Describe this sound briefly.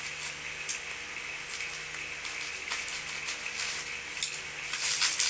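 Plastic bubble wrap being handled and cut open with scissors.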